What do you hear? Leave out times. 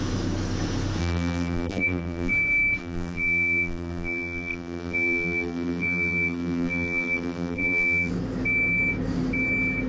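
Hidromek HMK 102S backhoe loader's diesel engine running, heard from inside the cab, its revs rising and falling several times.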